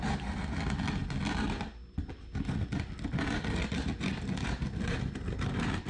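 Box-cutter knife slitting packing tape along a cardboard box seam: a rapid scratchy crackle of the blade tearing through tape and cardboard. It comes in two long strokes with a short break about two seconds in, and it stops shortly before the end.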